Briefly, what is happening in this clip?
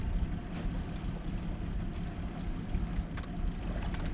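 Boat motor running steadily at trolling speed, a low even hum with wind rumbling on the microphone.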